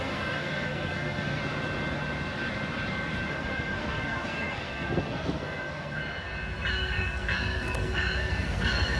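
Metra bilevel commuter train rolling past over a grade crossing, a steady rumble of wheels on rail. About six and a half seconds in, another train is heard approaching a crossing, its rumble growing louder under high ringing tones that start and stop.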